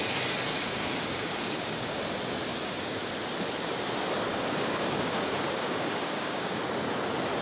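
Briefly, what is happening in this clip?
Ocean waves washing ashore.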